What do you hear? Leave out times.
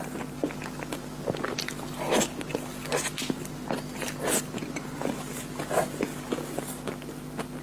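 Close-up eating of chocolate ice cream cake: a spoon cutting and scraping through the cake, with chewing and wet mouth sounds and scattered short clicks and smacks. A steady low hum runs underneath.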